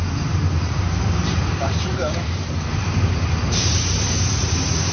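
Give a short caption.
Diesel engine of a Volkswagen 17-230 EOD city bus running with a steady low drone, heard from inside the passenger cabin.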